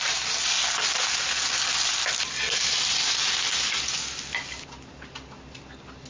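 Eggs sizzling in hot oil in a frying pan, with a few sharp clicks of utensil and pan, until the sizzle cuts off suddenly about four and a half seconds in; after that only a few light clicks are left.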